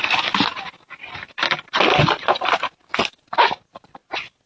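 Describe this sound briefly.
Irregular rustling and crunching as a bundled nylon gill net is carried and handled.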